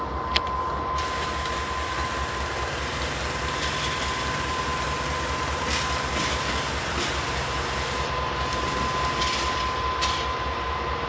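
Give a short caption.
GE Dash 9 diesel-electric locomotives running past under power, with a steady low engine throb and a steady high tone.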